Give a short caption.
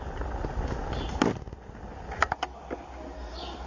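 Spatula scraping putty over reinforcing mesh on the back of a porcelain-tile sink bottom: a rough scraping with several sharp taps.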